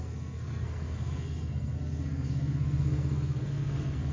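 Low rumble of road traffic, swelling to its loudest about three seconds in as a vehicle passes, then easing.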